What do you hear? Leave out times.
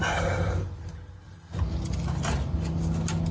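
Light clicks and small metallic rattles of fuel-line fittings being handled and connected to a replacement fuel pump.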